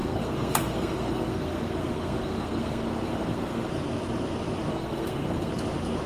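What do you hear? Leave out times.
Steady hum of cooling fans and machinery.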